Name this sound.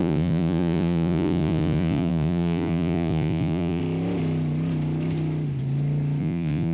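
race truck engine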